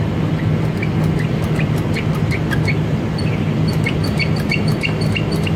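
A small bird chirping in a quick, regular series, about three short high chirps a second, louder toward the end, over a steady low background hum.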